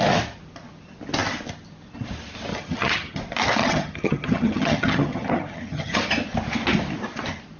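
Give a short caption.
Cardboard shoebox being handled.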